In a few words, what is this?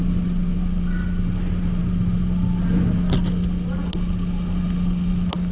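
hum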